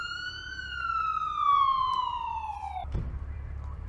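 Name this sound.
siren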